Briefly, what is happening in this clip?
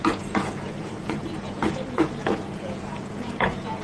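A spatula clicking and scraping against a nonstick pan as fried tofu and pork are stirred: a dozen or so irregular light knocks.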